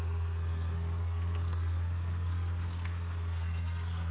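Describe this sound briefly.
Bulldozer's diesel engine running steadily close by, a loud, even low drone.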